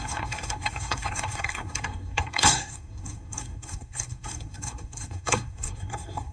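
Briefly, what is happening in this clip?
Small Phillips screwdriver driving screws into a plastic router case, with hands handling the case.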